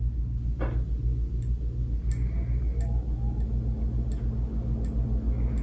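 Casablanca Delta II ceiling fan running: a steady low motor hum that pulses in an even rhythm, with faint ticks about every 0.7 seconds.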